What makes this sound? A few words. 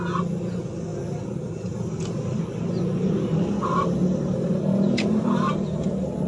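bird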